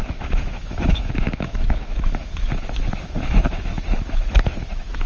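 Running footfalls on a dirt forest trail: a steady rhythm of soft thuds and light scuffs.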